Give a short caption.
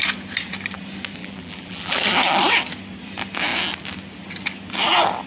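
Stationery being packed back into a fabric pencil case: irregular clicks, knocks and rustles as small plastic and metal items are handled and dropped in.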